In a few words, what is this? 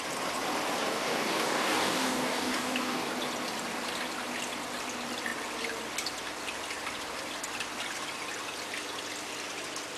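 aquarium water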